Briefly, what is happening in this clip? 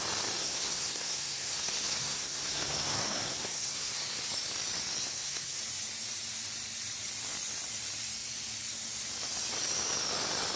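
Air-fed bed-liner spray gun spraying Raptor liner.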